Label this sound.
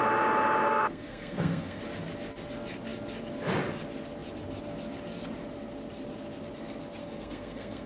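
belt grinder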